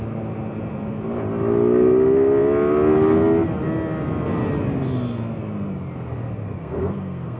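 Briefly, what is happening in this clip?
Yamaha R15 motorcycle's single-cylinder engine under way, its pitch rising and falling as the rider speeds up and eases off.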